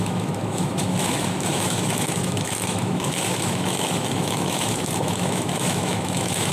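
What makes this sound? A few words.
plastic packaging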